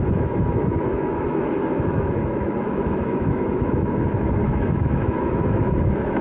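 Wind buffeting the microphone over the low rumble of distant Southern Pacific diesel locomotives working a heavy freight upgrade.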